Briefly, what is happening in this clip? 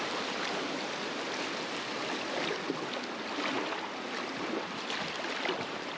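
River water rushing and splashing around a packraft in a shallow stretch, with frequent short splashes.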